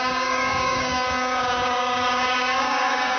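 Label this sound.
horn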